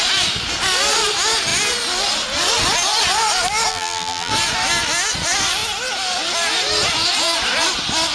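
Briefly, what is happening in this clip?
Several small nitro glow engines of 1/8-scale radio-controlled off-road buggies racing, giving high-pitched overlapping whines. Each whine keeps rising and falling in pitch as the buggies accelerate and back off through the corners.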